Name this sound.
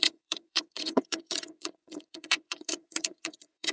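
screwdriver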